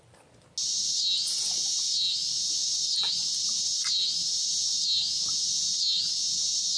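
Insects buzzing in a dense, high-pitched drone that swells about once a second. It starts suddenly about half a second in and cuts off abruptly near the end.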